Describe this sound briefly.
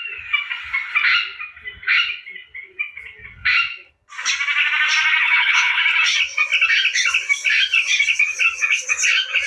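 Recorded bird calls for trapping played loudly through an HP6000 horn tweeter (long-funnel treble horn speaker) on a small amplifier.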